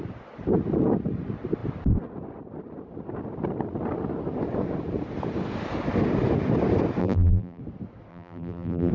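Wind buffeting the microphone in irregular gusts, with the wash of surf breaking on a sandy beach underneath. There is a brief lull about three-quarters of the way through.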